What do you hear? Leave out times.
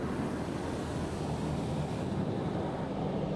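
Water jets from a LaserWash touch-free car wash's pivoting spray arm blasting against the car's body and windows, heard from inside the cabin as a loud, steady rushing hiss.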